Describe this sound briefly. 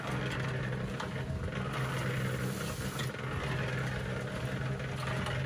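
Harbor Freight electric cement mixer running, its motor humming steadily while the turning drum tumbles dry concrete mix with a rough, rushing churn.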